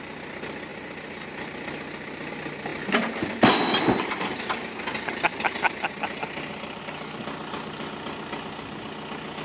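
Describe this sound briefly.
Backhoe engine running steadily as the bucket pushes a cut round off a large oak log.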